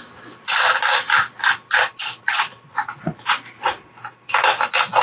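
Rapid metallic clicking from the axle nut and hardware of an ebike front hub motor being worked loose. The clicks come about four a second in short runs, with brief pauses between them.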